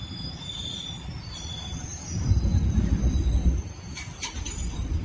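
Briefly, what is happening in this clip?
Suburban electric multiple-unit train pulling out of a station and running on the rails with a steady rumble.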